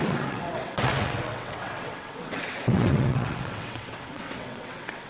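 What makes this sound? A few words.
ball bounce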